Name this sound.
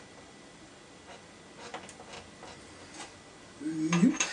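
bike parts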